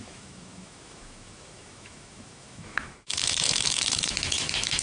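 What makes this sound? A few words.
nail tapping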